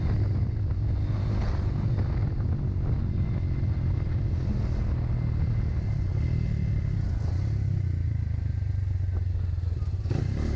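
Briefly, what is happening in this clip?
Motorcycle engine running steadily under way, with road noise.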